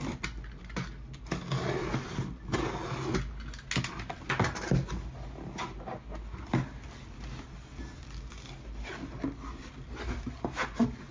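Cardboard shipping box being slit open with a utility knife and its flaps pulled back: scraping and rustling of cardboard and tape with scattered sharp knocks, then plastic air-pillow packing crinkling under a hand near the end.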